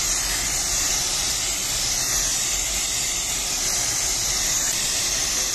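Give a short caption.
Aerosol butter spray hissing steadily into a hot pan.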